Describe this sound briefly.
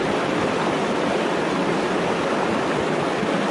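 Shallow mountain river rushing over and between boulders in small rapids: a steady, even rush of water with no breaks.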